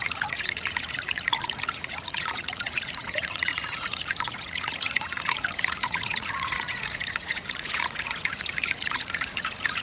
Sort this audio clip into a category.
Soundscapes > Nature